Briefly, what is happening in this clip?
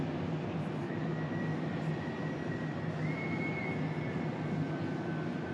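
Steady low hum and rumble of a large, busy indoor hall, with a faint thin high whine that wavers and slowly drifts lower.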